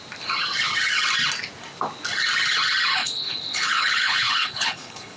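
Spinning fishing reel working under load against a hooked eagle ray: three bursts of about a second each, with short pauses between them.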